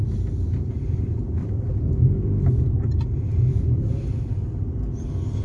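Steady low rumble of a car driving, its engine and road noise heard from inside the cabin.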